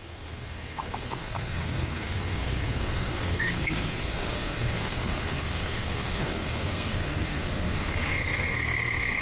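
Outdoor summer ambience: a steady high-pitched insect drone, with a few short chirps and a held call about two-thirds of the way through, fading in at the start and out near the end.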